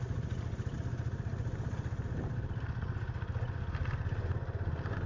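Motorcycle engine running steadily as the bike rides over a rough dirt off-road track.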